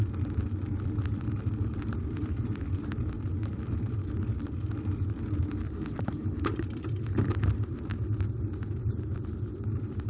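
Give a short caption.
Steady low rumble of wind and tyre noise on the microphone of a camera riding along on a moving bicycle on an asphalt path, with frequent small clicks and rattles.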